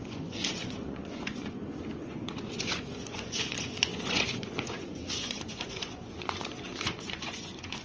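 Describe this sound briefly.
Sheets of paper rustling and crinkling in irregular strokes as handwritten pages are turned over and shuffled.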